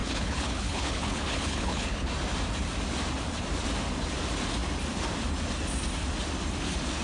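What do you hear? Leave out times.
Freight train's covered hopper wagons rolling past on the track: a steady heavy rumble with wheels clicking over rail joints.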